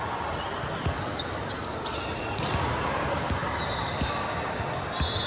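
Large-gym ambience on a hardwood court: a steady hum of chatter, with scattered thuds of volleyballs bouncing on the floor. Short sneaker squeaks come near the end.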